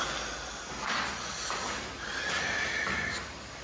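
A person breathing and sniffing close to the microphone: a few short breathy puffs over a low steady hiss.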